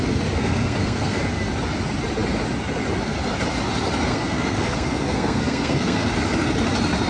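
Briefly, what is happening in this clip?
Double-stack intermodal freight train rolling past: a steady rumble and clatter of steel wheels on rail under the container cars.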